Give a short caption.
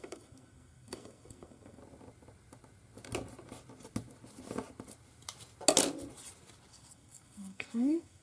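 Hands handling paper and card on a cutting mat: quiet rustling and sliding, broken by a few sharp clicks and taps as pieces and tools are picked up and set down.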